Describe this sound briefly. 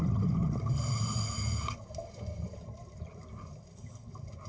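Scuba diver breathing through a regulator underwater.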